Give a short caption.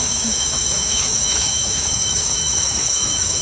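Tropical forest insects, such as cicadas or crickets, keep up a steady chorus of several continuous high-pitched drones.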